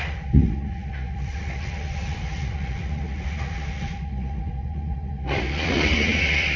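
A tearful woman's long, breathy exhale, like a heavy sigh, lasting over a second near the end, over a faint steady hum. A dull thump about half a second in.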